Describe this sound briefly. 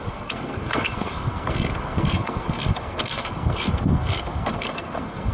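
Hand ratchet wrench clicking in quick runs as nuts are backed off the rusty eccentric crank of a steam locomotive's driving wheel, metal on metal.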